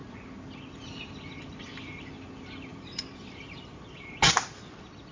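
A single shot from an FX Royale pre-charged pneumatic air rifle about four seconds in, a sharp crack that is by far the loudest sound. Before it, starlings chatter in short squeaky notes.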